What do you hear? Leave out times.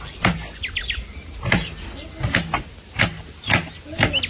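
Kitchen knife cutting tomatoes on a wooden cutting board: repeated sharp knocks of the blade on the board, with small birds chirping and trilling around.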